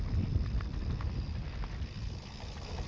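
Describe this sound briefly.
A Specialized Turbo Levo SL e-mountain bike being ridden on a dirt trail.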